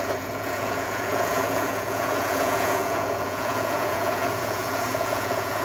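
Bench drill press running a rotary brush wheel, with a rusty engine part pressed against it: a steady motor hum under the scrubbing of metal being cleaned of rust.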